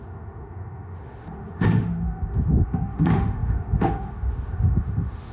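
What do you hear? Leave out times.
A wheel and tire knocking and scraping as it is lifted and seated onto the hub.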